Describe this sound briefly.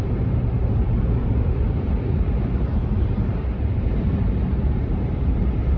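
Steady low rumble of tyre and road noise inside a moving car's cabin at speed.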